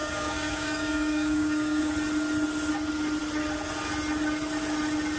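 CNC router spindle spinning a carbide router bit at about 18,000 RPM as it carves into a cherry board, giving a steady, even hum.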